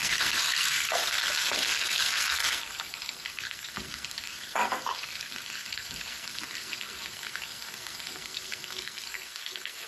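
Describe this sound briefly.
Minced garlic sizzling in hot melted butter in a frying pan. The sizzle is loud as the garlic goes in.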